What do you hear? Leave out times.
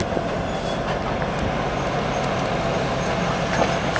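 Twin-section diesel locomotive running toward and close past the listener: a steady engine and rail rumble that grows slightly louder.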